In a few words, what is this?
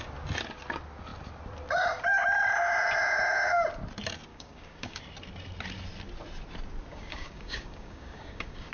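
rooster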